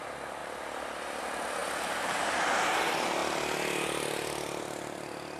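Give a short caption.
Highway traffic on a climb: truck engines drone steadily under load while vehicles and motorcycles pass one after another.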